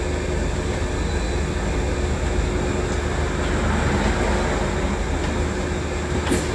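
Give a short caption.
Upper-deck cabin noise of a moving Wright Electroliner battery-electric double-decker bus: steady road rumble with a faint constant hum.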